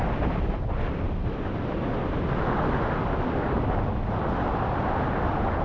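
Wind of about 15 miles an hour buffeting the microphone: a steady low rumble of wind noise that swells and eases slightly without a break.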